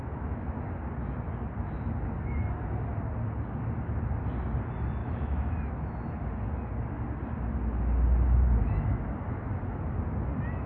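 Street cats meowing faintly a few times over a steady low outdoor rumble, which swells louder for about a second and a half near the end.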